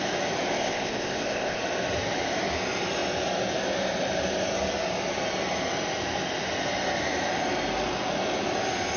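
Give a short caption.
Hair dryer running steadily: an even, unbroken rush of fan and airflow noise with no change in speed.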